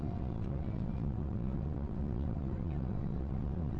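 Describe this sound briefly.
Steady cabin noise inside a Boeing 747-400 in flight: a loud, even rumble of engines and airflow, heaviest in the low end. Faint passenger voices lie underneath.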